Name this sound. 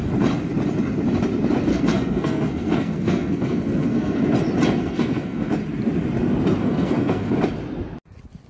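steam train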